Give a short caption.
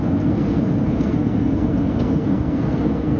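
Cabin noise of an Airbus A320 in flight on approach: a steady, low drone of jet engines and airflow, with faint steady whines above it.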